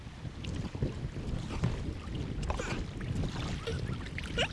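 Wind rumbling on the microphone over the light splash and drip of kayak paddle strokes on the river.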